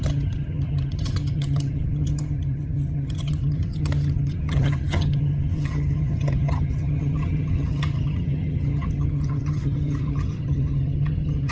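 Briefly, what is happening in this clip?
Scattered small clicks and rustles of hands handling a film canister and loading the film into a film camera, over a steady low hum.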